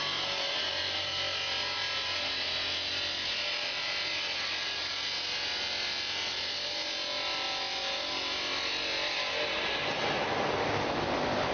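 Workshop machinery running steadily: a continuous hissing mechanical noise with a few faint held tones, growing a little noisier near the end.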